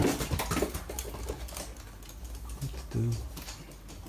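Toy poodle's claws clicking and pattering on a hard floor as it walks about, with a louder knock at the very start and a brief low sound about three seconds in.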